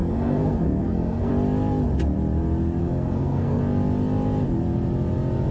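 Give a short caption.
Car engine at full throttle through a quarter-mile drag pass, heard from inside the cabin.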